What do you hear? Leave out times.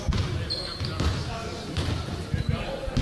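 Basketballs bouncing on a hardwood gym floor, irregular knocks and thuds echoing in a large gym during shooting practice, with short high sneaker squeaks.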